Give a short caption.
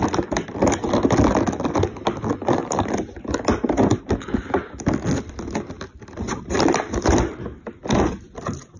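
Clear plastic packaging crinkling and crackling as it is handled and pulled apart, with scattered knocks and thunks.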